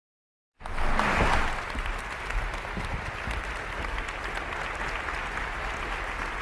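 Large seated audience applauding, cutting in abruptly about a second in, loudest at first and then steady.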